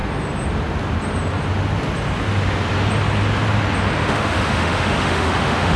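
Steady city traffic noise, with a low engine hum that grows louder for a couple of seconds midway.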